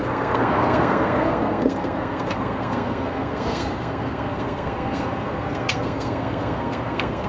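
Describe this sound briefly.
A heavy truck engine idling steadily.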